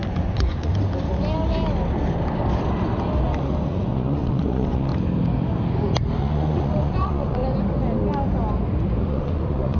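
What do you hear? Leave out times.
Street traffic on a busy road: motorbikes and cars going by, making a steady low rumble, with people's voices faint underneath.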